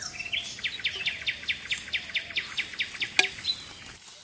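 A bird calling outdoors: a rapid, even run of short high chirps, about six a second, lasting about three seconds. A sharp knock comes right at the start and another about three and a half seconds in.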